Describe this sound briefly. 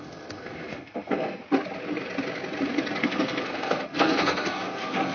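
A hand tool scraping and rasping on a PVC pipe fitting in fast, repeated strokes.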